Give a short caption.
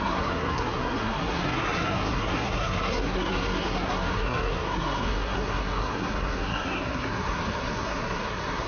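City road traffic: a steady hum of vehicles.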